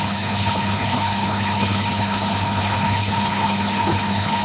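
Curry sauce bubbling at a rolling boil in an open pan, over a steady low mechanical hum.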